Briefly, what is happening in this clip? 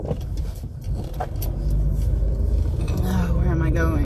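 Steady low rumble of road and engine noise inside a moving car's cabin.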